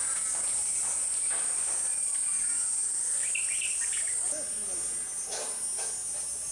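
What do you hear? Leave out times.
A faint, steady chorus of insects chirring, a continuous high-pitched trill.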